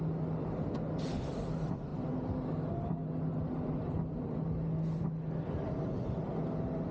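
Roller coaster machinery: a steady low hum with two short hisses of compressed air, like pneumatic brakes or restraints venting, the first about one and a half seconds in and a shorter one past the middle.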